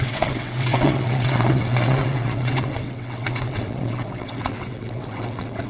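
A dog splashing through shallow lake water, bounding and then swimming, heard as a run of light splashes and patters. A steady low hum runs underneath and fades out near the end.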